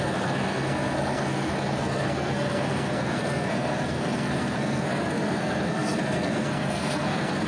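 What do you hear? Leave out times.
Ikarus articulated bus's diesel engine running steadily under way, heard from inside the passenger cabin, over road and body noise.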